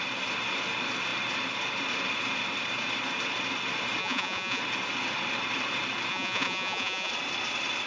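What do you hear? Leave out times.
Enco horizontal metal-cutting bandsaw running, its blade cutting steadily through a large round metal bar under a coolant drip. A continuous even cutting noise with a steady high whine.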